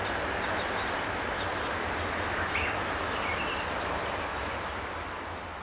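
Small birds chirping in short quick series over steady outdoor background noise, the whole fading down toward the end.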